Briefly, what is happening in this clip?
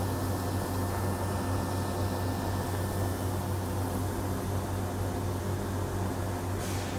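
Steady low machinery hum of a factory floor.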